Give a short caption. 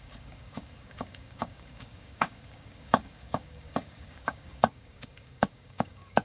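A cleaver chopping through a heap of shredded plant stalks onto a wooden board.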